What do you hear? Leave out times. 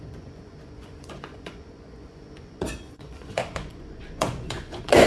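Hard plastic parts of a Bosch CNHR22 hand mixer and a screwdriver being handled while the mixer's gearbox is pried apart: scattered clicks, knocks and clatters.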